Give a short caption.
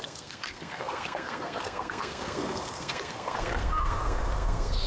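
Canoe paddles dipping and pulling through lake water, with several swells of splashing, gusts of wind rumbling on the microphone and a few bird chirps.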